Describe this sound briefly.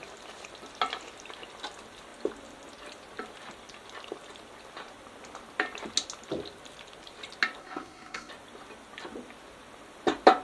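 Wooden spatula stirring chicken pieces and vegetables in sauce inside an electric multicooker's inner pot: irregular wet scrapes and clicks.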